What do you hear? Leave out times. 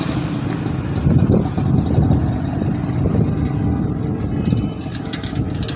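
Motor vehicle engine running steadily while driving along a road.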